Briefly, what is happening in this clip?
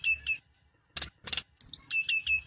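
Myna (sáo đen) calling over and over: rapid chattering runs of short notes and trills with brief pauses between them, and a few longer harsh calls.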